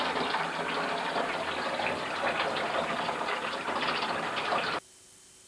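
Tap water running steadily into a basin or tub, a continuous splashing hiss. It cuts out suddenly about five seconds in and is nearly silent for almost a second.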